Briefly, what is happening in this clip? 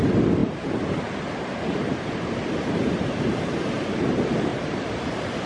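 Surf breaking and washing up the beach in a heavy onshore swell, with wind buffeting the microphone.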